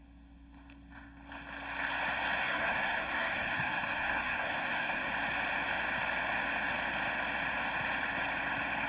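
Large audience applauding, building up about a second in and then holding steady.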